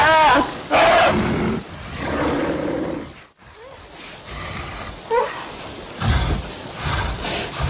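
Brown bears growling and roaring. Loud, wavering snarls come first; the sound drops sharply about three and a half seconds in, then deep growls and a few short high cries follow near the end.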